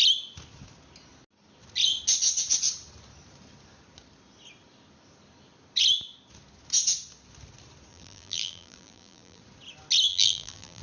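Caged budgerigars giving short, sharp chirps in bursts every second or two, some in quick clusters, with wing flutter as a bird moves about the cage.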